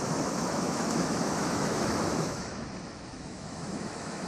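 Ocean surf washing on the beach, with wind on the microphone. The wash eases about two and a half seconds in and builds again.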